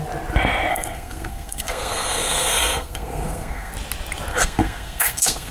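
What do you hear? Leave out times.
Close-miked eating sounds of rice and pork leg curry eaten by hand: chewing and sharp wet mouth clicks.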